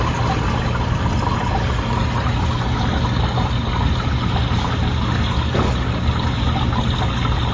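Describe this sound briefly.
Homemade vortex water fountain running: a steady trickle and splash of water over a low steady hum. A few brief clicks.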